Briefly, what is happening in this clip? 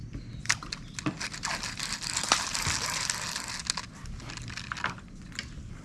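Crinkling, crackling rustle close to the microphone.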